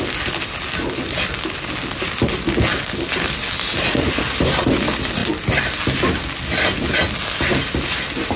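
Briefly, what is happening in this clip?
Fried rice sizzling in a wok while a spatula stirs, scrapes and tosses it, with frequent small clicks of the spatula against the pan.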